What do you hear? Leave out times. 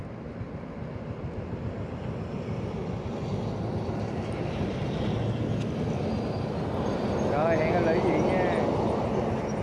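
Steady road noise of a vehicle moving along a highway: engine, tyres and rushing air.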